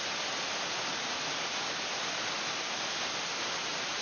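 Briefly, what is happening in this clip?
Waterfall pouring over rock into a pool: a loud, steady rush of falling white water.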